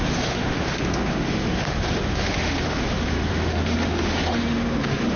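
Steady seashore background noise, an even hiss of wind and water on a rocky shore, with a few faint clicks and a faint low hum in the middle.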